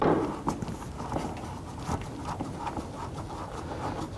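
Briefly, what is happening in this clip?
Phillips screwdriver turning a screw into the plastic fog light bezel in a car's bumper: soft ticks and scrapes of tool and plastic.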